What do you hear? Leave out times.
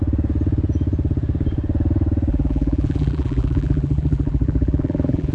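Dirt bike engine running at low, steady revs under the rider.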